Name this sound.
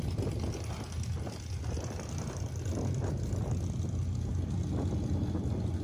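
truck engine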